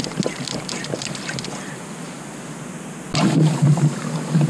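Spinning rod and reel being worked from a kayak: scattered light clicks and ticks, then a sharp snap a little over three seconds in, followed by the low steady whir of the reel being wound in.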